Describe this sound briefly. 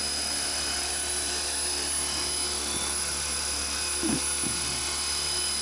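Radio-controlled model helicopter in flight: a steady high-pitched motor whine with the whir of its rotor blades, holding even throughout as it hovers and climbs.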